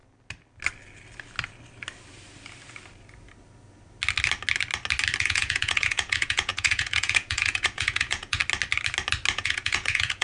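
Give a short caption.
Typing on an LW-67 65% mechanical keyboard built with a carbon-fibre plate, Kang White linear switches and PBT keycaps, and no case foam. A few scattered keystrokes come first.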